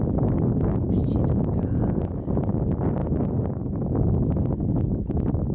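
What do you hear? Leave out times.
Strong wind buffeting the camera microphone.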